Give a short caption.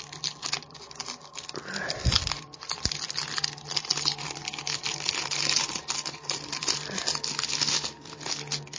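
Clear plastic wrapping around a stack of basketball trading cards crinkling and tearing as it is pulled open by hand.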